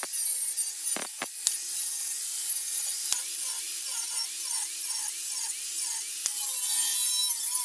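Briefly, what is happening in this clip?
A tool rasping and scraping against the steel of an empty refrigerant gas can while the can is cut and shaped into a stove.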